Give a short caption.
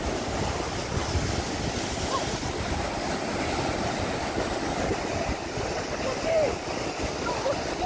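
Ocean surf breaking and washing up the beach in a steady rush, with wind on the microphone.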